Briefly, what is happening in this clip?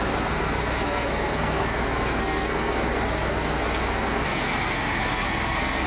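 Heavy truck engine running steadily with a low drone.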